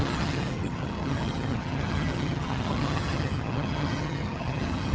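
Double-stack intermodal freight cars rolling past at about 50 mph: a loud, steady rumble of steel wheels on rail.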